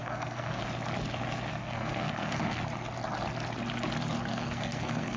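Tuna and zucchini stew bubbling at the boil in a stainless steel pot while a wooden spoon stirs it, with a steady low hum underneath; a second, slightly higher hum joins about three and a half seconds in.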